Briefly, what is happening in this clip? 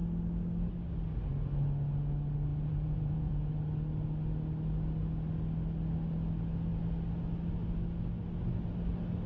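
Volkswagen Polo GTI's 1.8-litre turbocharged four-cylinder engine heard from inside the car under hard acceleration.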